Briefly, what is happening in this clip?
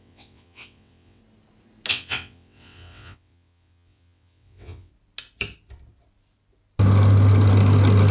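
Small metal parts and tools clicking and tapping as they are handled.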